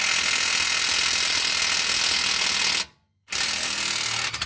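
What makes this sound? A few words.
power tool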